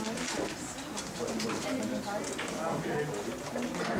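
A person's voice talking continuously, sounding muffled or distant.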